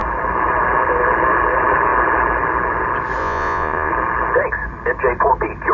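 Receiver hiss from a 1991 Yaesu FT-890/AT HF transceiver's speaker, tuned to lower sideband on the 80-meter band, the sound cut off above the narrow voice passband. In the last second and a half a faint, choppy single-sideband voice from a distant contest station comes through the noise.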